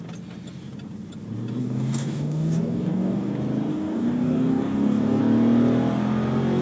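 2008 GMC 1500's 6.0-litre Vortec Max V8 running on compressed natural gas, heard from inside the cab: it runs at low revs, then about one and a half seconds in it is floored and the revs climb steadily past 4,000 rpm. It pulls cleanly with no chugging, misfiring or bogging down, the sign of correctly sized CNG injectors keeping it fuelled on pure gas.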